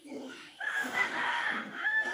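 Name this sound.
rooster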